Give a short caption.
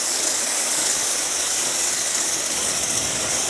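A pack of two-stroke racing karts running together on the circuit at racing speed, their engines merging into a loud, steady drone.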